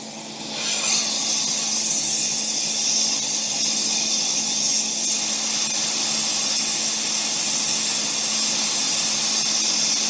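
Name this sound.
hot air station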